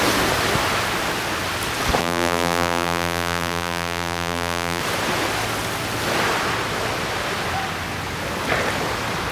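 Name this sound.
sea waves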